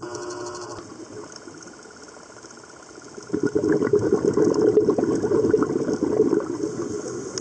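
A scuba diver's exhaled air bubbling and crackling underwater, a burst starting a little over a third of the way in and lasting about three seconds, over a fainter steady background.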